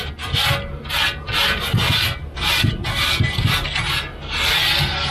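Gloved hand rubbing rust-dissolver gel into the inside of a rusty steel valve cover, in a rhythm of wet rubbing strokes about two a second, with a few soft knocks.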